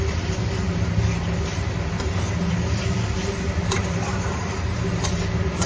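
Spice paste frying in oil in a kadai while being stirred with a spatula: a steady sizzle over a low hum, with a few sharp clicks of the spatula against the pan in the second half. The paste is being fried down until the oil separates.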